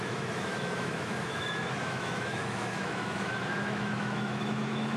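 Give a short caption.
Several big diesel engines of vintage crawler bulldozers and motor scrapers working together under load: a loud, steady drone whose engine notes rise and fall.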